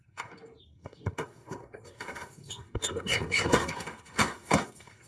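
A small studded metal door in a stone wall being rattled and pulled open by hand: scattered knocks and clicks, then a louder run of scraping and rattling with brief squeaks about two and a half seconds in.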